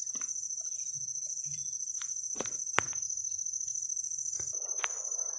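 Steady high-pitched drone of forest insects, like crickets, continuing throughout. A few sharp clicks in the first half, then rustling steps through dry leaf litter during the last second and a half.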